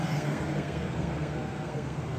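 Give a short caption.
A pack of Ministox race cars running hard around the track together, a dense drone of several small engines.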